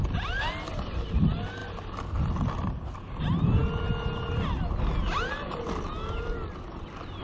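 Wind buffeting the microphone, with songbirds chirping over it throughout. About halfway through, a steady whistle-like tone holds for about a second.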